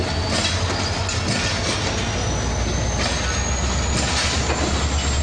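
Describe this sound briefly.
Passenger train coaches rolling past close by, their wheels clattering over rail joints in repeated knocks.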